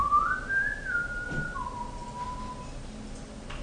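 A person whistling a short phrase: the pitch slides up, holds a high note, steps down, then settles on a lower note held for about a second before stopping.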